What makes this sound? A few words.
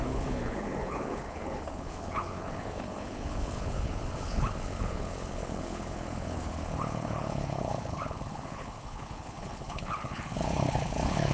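pocket bike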